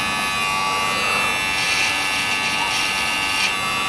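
Cordless electric hair clippers running steadily while cutting hair at the side of the head, near the temple.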